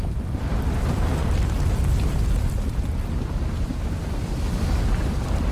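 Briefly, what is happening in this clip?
Erupting lava fountain at a volcanic fissure: a loud, continuous deep rumbling rush of churning, spattering lava that swells and eases at irregular intervals.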